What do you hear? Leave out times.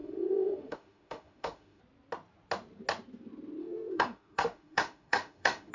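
A hammer tapping small nails into a wooden speaker-box panel.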